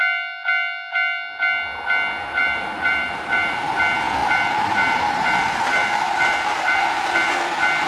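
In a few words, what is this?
level crossing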